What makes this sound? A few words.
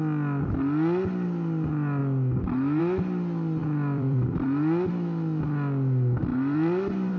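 car engine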